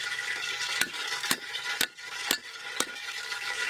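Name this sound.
chopping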